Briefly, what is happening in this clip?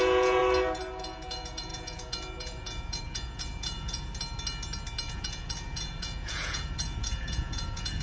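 Union Pacific diesel locomotive's multi-tone air horn sounding the grade-crossing warning.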